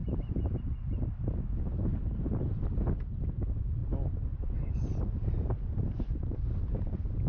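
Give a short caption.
Wind buffeting the microphone as a steady, heavy low rumble, with scattered knocks and handling sounds.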